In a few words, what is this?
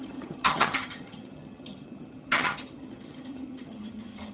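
clicks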